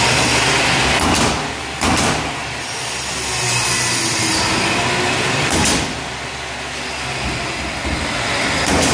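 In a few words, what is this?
nail gun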